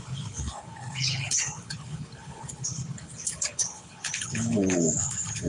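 Light metallic clicks from a clutch slave cylinder's hydraulic fitting being handled, over a steady low hum. Two short pitched calls near the end, the second the loudest.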